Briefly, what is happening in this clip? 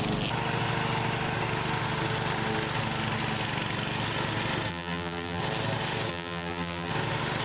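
Ride-on lawn mower's engine running steadily while it is driven slowly in first gear into overgrown brush.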